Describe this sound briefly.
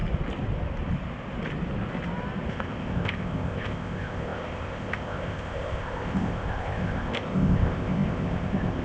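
Steady outdoor city ambience: traffic noise with people's voices in the background, and a few faint scattered ticks.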